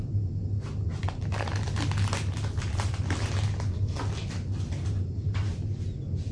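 Packaging of a box of chocolate wafers crinkling and rustling as it is torn open and handled, densest over the first few seconds, then a few light rustles near the end.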